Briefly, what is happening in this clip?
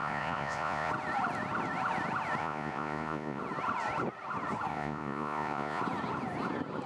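Several police sirens from a convoy of patrol cars and motorcycles sounding at once, their fast rising-and-falling yelps overlapping without a break over the rumble of traffic.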